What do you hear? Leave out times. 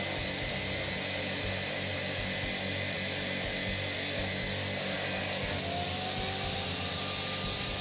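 Abrasive cut-off wheel of an automatic rod cutting machine grinding through a metal rod, a loud steady grinding noise over the hum of its motor.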